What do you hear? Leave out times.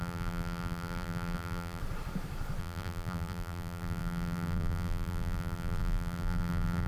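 Motorcycle engine running while riding along a road, with a low rumble of wind and road noise.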